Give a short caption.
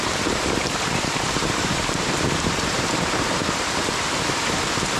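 Heavy monsoon rain falling steadily on leaves and a wet brick path.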